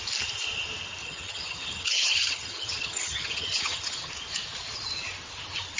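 Outdoor ambience: insects keeping up a steady high-pitched buzz, broken by short crackling sounds, the loudest a little after one and a half seconds in.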